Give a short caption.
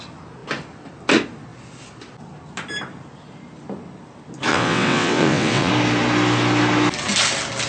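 A handful of clicks and knocks as a Tide Pods tub lid is handled and buttons on a Crosley washing machine's control panel are pressed.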